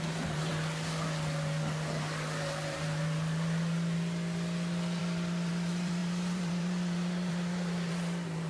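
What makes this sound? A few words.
winch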